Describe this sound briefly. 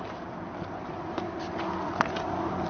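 Scattered footsteps and handling clicks on a gravelly paved lot over steady outdoor background noise.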